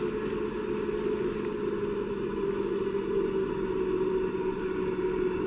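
Electric drive motors and gearing of a 3D-printed RC excavator running with a steady, even hum that shifts slightly in pitch partway through as the machine crawls on its tracks over gravel.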